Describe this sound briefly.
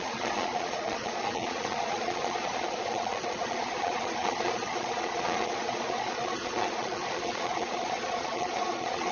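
Horizontal band sawmill running steadily, its band blade cutting through a stack of wooden boards.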